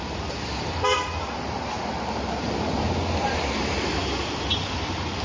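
Low, steady rumble of traffic engines, with one short vehicle horn toot about a second in.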